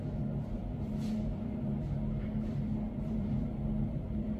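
A steady low machine hum, running evenly throughout.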